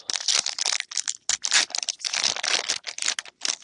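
A trading-card pack wrapper being torn open and crinkled by hand, as a rapid series of crackles and rips that thins out near the end.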